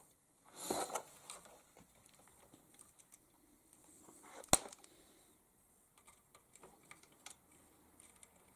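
Workbench handling noises while soldering small switch terminals: two short scraping rustles near the start, one sharp click about four and a half seconds in, and scattered light ticks and taps after it.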